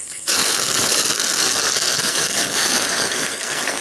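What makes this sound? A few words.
rustling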